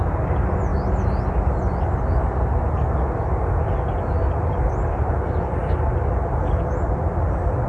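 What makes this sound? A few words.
ambience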